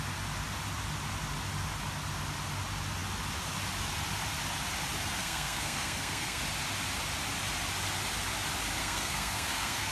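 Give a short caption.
Rows of small fountain jets splashing into a shallow pool, a steady rushing spatter throughout, with one brief knock late on.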